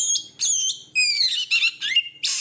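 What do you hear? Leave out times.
Oriental magpie-robin singing: a long, nearly unbroken run of varied high whistles, slurred glides and rapid trills.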